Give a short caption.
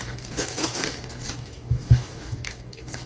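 Foil wrappers of baseball card packs crinkling and tearing as they are opened and handled, in irregular bursts of rustle.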